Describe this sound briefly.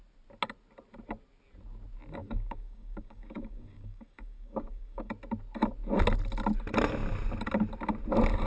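2002 Honda CR250 two-stroke dirt bike engine.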